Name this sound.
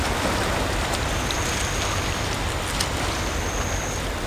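wind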